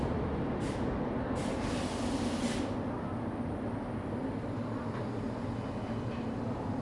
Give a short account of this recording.
People waiting, chatting, train arrival, I'm getting on the train. Zoom H2n, 2CH, handheld.